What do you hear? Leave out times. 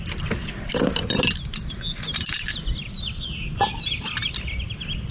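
Small metal clasps and belt buckles clinking against each other as they are handled, a scattered series of short sharp clicks and jingles.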